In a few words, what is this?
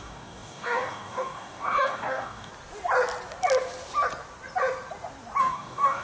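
dog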